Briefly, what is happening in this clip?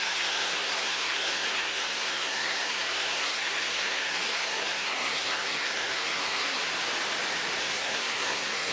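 Steam locomotive pulling away with a train, steam hissing loudly and steadily from its open cylinder drain cocks, over the rush of a nearby weir.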